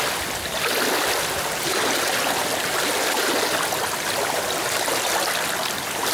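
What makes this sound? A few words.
waves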